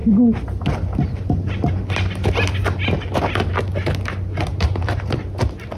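A donkey walking across a packed-dirt yard, its hooves making a run of soft, irregular steps and scuffs.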